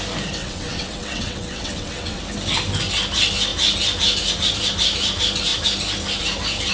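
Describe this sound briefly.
Global 24 cm steel kitchen knife being sharpened by hand on a whetstone.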